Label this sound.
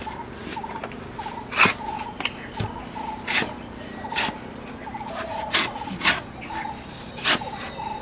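coconut chopping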